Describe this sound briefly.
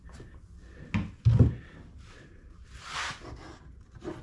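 Handling noises from a sand muller and molding sand.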